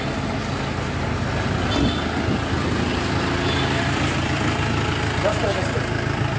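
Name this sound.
vehicle engine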